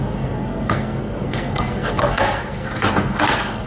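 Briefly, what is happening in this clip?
Hard plastic slime jars clacking and knocking against each other and a metal tray as they are picked up and set down.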